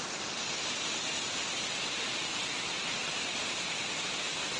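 Fast mountain river rushing over boulders: a steady, even rush of white water.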